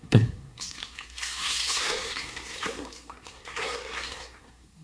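A single knock, then milk being poured: a soft, steady liquid rush lasting a couple of seconds.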